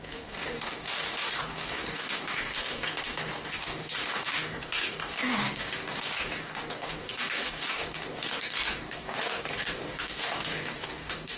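A hard-to-open snack bag crinkling and crackling as hands pull and twist at it, trying to tear it open: a quick, uneven run of small crackles. A short "yeah" is spoken about halfway through.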